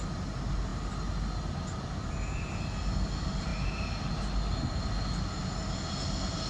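Class 66 diesel-electric freight locomotive, with its two-stroke EMD V12 engine, approaching with a container train: a distant low engine rumble that grows louder near the end.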